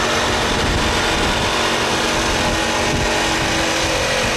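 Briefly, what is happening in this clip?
Corded Makita jigsaw cutting through a wooden board.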